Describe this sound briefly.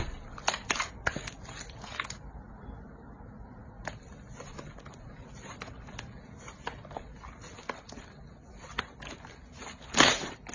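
Thick blue slime being stretched, kneaded and pressed by hand, giving off irregular sharp clicks, pops and crackles as trapped air bursts out of it.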